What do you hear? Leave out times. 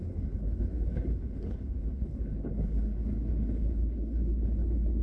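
Car driving steadily along a paved road: a constant low rumble of engine and road noise, with an engine hum that wavers a little in pitch.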